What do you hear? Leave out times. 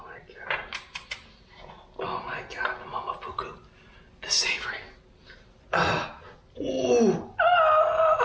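Scattered clicks, knocks and short rustles of food prep on a counter: a knife and utensils on a plastic cutting board, and a seasoning jar being picked up and handled.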